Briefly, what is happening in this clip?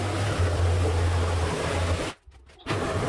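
Power saw running and cutting into the wooden front edges of the stair steps.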